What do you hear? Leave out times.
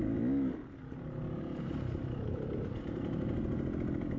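KTM 300 XC two-stroke single-cylinder dirt bike engine revving up and down over and over as the throttle is worked on and off.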